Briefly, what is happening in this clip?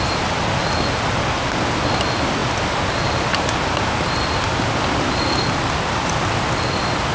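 Outdoor ambience.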